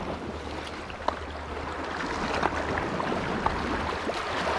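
Steady noise of sea water and wind, with a low hum underneath and a few faint clicks.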